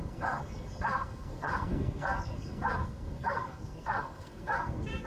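A German shepherd barking steadily and forcefully, about one and a half barks a second, as a dog does when holding and guarding the helper in the protection phase of a working-dog trial.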